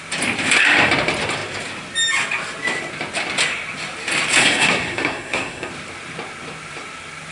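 Door in a sheet-metal gate being unlatched and opened: a loud metallic clatter about half a second in, then a short squeak, and more clanking and scraping around four and a half seconds in.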